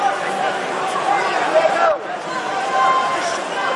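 Crowd chatter in an indoor arena: many overlapping voices of spectators and coaches, none of them clear. There is a brief drop in the sound about halfway through.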